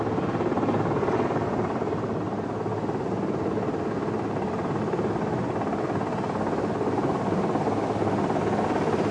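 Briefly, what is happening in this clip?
Marine One, a Sikorsky VH-3D Sea King helicopter, running steadily on its approach as it descends to land.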